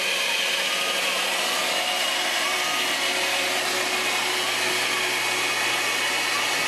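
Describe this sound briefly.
Home-built CNC router's spindle running steadily while its bit cuts circles in an MDF sheet, a high whine over cutting noise, with a fainter tone from the axis motors rising and falling again and again as the gantry traces the curves.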